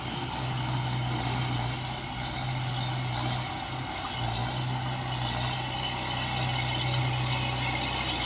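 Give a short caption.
Komatsu bulldozer's diesel engine running steadily.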